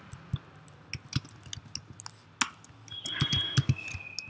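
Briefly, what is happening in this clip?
Computer keyboard typing, quiet and irregular: scattered key clicks.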